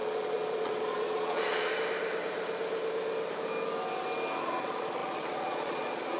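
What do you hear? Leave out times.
Keihan 6000 series electric train at an underground platform, with a steady hum under it all.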